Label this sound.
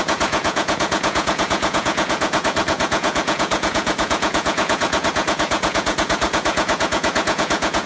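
machine gun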